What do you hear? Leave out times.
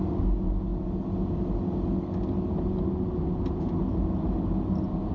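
Diesel engine of a mini excavator running steadily at working speed, heard from inside the operator's cab, with a couple of faint clicks.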